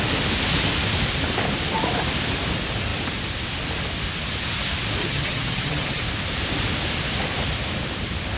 Strong wind through reeds in this exposed surreal place, Woodbridge, UK - Strong wind through reeds in this exposed surreal place